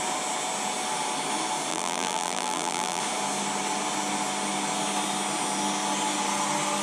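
Hair dryer running steadily on its low (number one) setting, blowing warm air onto a vinyl drone wrap to soften it so it moulds around the plastic.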